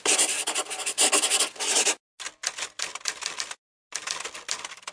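Marker pen scratching across paper in quick strokes: about two seconds of near-continuous scribbling, then a short pause and a run of short strokes with sharp taps.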